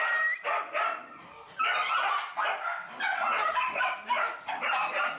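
Dogs in shelter kennels barking in quick, overlapping barks, with a short lull about one and a half seconds in.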